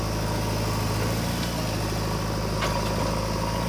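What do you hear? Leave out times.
Diesel engines of a Mahindra 475 DI tractor and a JCB 3DX backhoe loader running steadily at idle.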